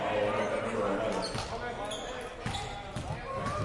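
A basketball bounced several times on a hardwood gym floor by a player at the free-throw line, under indistinct chatter of voices echoing in the gym.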